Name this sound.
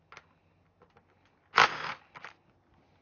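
impact driver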